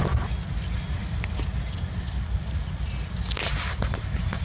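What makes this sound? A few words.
car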